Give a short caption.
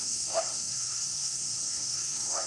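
Steady high-pitched chorus of summer cicadas.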